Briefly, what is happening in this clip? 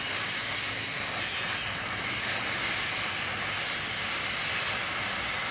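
Oxy-acetylene torch flame hissing steadily as it heats a steel padlock.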